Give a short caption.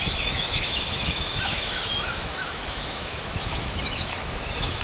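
Birds calling faintly, in repeated short chirps and trills, over a low rumble of wind on the microphone.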